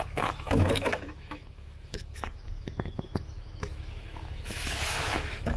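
Footsteps crunching on crusted snow: a few heavy steps in the first second, then sparser, lighter crunches and clicks. A soft rushing hiss comes in near the end.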